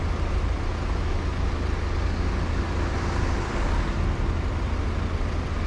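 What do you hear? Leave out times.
Car driving along a road: steady low engine and tyre rumble with traffic noise.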